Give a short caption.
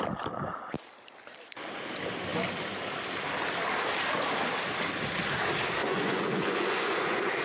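Water rushing and splashing on a wide wave-shaped water slide, with wind buffeting the microphone.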